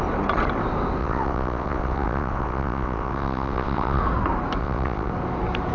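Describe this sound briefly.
Riding a bicycle on paving: steady wind and rolling noise on the action camera's microphone.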